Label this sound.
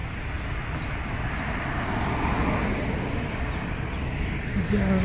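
road traffic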